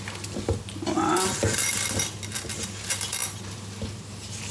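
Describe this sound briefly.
Light scattered clicks and rattles of a child's hand handling M&M's candies in a small ceramic bowl.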